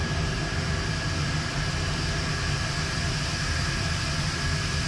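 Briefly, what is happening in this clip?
CNC mill-turn lathe turning a 4140 steel bar with a Kennametal KCP25C CVD-coated carbide insert, at 500 SFM, 0.008 in per revolution and 0.100 in depth of cut. The spindle and cut make a steady machining noise, with a few held tones over a hiss.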